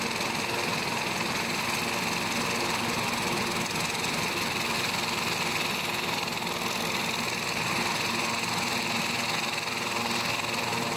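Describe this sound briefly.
Air ambulance helicopter running on the helipad with its rotors turning, a steady turbine whine and rotor noise.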